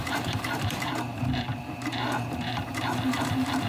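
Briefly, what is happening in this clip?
Juki sewing machine stitching zipper tape onto a fabric panel.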